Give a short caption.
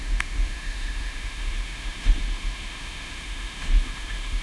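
Irregular low rumbling of wind buffeting a GoPro microphone, over the faint steady trickle of a shallow creek running over stones.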